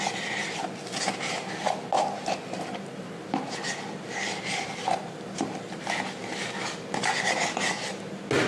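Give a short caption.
A metal spoon scraping frozen yogurt out of a plastic tub.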